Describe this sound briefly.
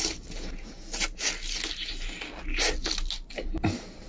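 Close-miked eating sounds: crunchy bites and chewing of crispy fried chicken and saucy rice cakes. A continuous run of crackles, with several louder crunchy stretches spread through.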